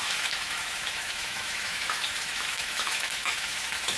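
Chopped onion sizzling in hot oil in a metal kadai, with scattered clicks of a spoon knocking against the bowl and a spatula scraping the pan as it is stirred.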